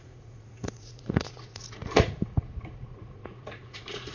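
Symphonic record player starting up for a 78: a steady low motor hum with a scattered series of mechanical clicks and knocks from the mechanism, the loudest knock near the end.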